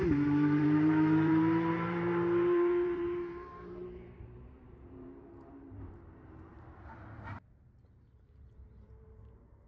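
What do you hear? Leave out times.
Two cars driving past at speed, one after the other. Their engine notes rise and step in pitch at gear changes.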